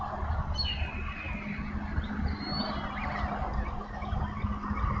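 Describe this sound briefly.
Outdoor nest-cam microphone ambience.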